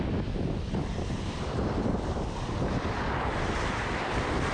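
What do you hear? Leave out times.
Wind rumbling and gusting on the microphone over a steady rush of water.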